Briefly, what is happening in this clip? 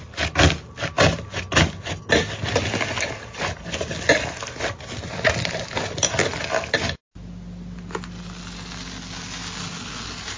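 Hands squeezing and pressing slime: runs of short sticky crackles and pops.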